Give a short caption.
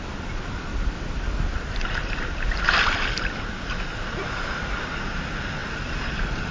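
Sea water sloshing and lapping around a camera held at the surface, with a steady low, muffled rumble.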